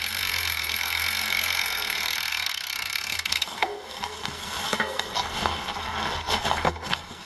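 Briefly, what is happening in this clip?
Mountain bike ridden through dry fallen leaves on a dirt trail: a steady rush of tyres in the leaves and wind.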